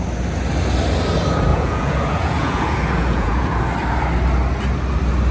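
Steady low rumble with an even hiss of outdoor vehicle and traffic noise, with no distinct knock or click standing out.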